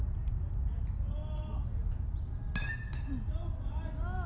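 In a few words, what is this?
baseball bat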